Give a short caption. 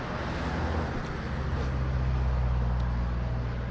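A motor vehicle passing close by.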